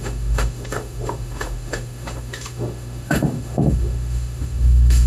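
Light clicks and ticks of a plastic calculator case and small screwdriver being handled during screw removal, with a sharper knock about three seconds in and another just after. A low rumble comes in near the end.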